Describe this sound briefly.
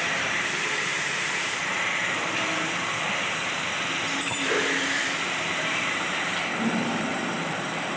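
Belt-driven electric wood lathe running while a hand-held turning tool cuts into a spinning wooden bowl blank: a steady scraping, rushing noise.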